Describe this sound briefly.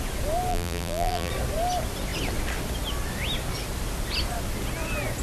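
A flock of feeding birds, red-cowled cardinals among them, calling.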